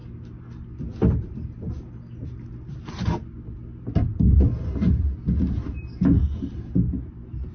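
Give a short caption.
Wooden boards and a beadboard ceiling panel being handled and set in place overhead: irregular knocks and bumps.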